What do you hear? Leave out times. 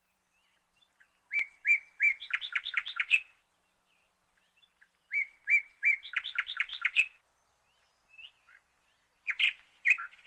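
A songbird singing: two phrases of a few spaced notes running into a quick trill.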